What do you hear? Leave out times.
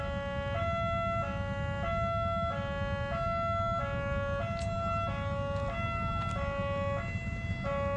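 Railway level-crossing warning siren sounding a steady two-tone alternating wail, the alarm that a train is approaching the crossing.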